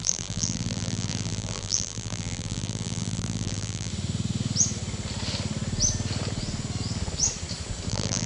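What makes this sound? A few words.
bird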